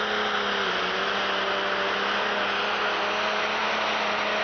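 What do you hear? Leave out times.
Pro Stock pulling tractor's turbocharged diesel engine at full throttle, under load as it pulls the weight-transfer sled down the track.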